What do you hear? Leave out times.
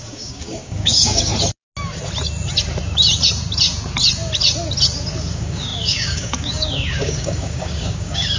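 Baby macaque screaming in distress.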